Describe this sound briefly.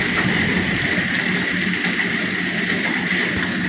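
Steady rain falling as a continuous even hiss, with a few isolated drip taps.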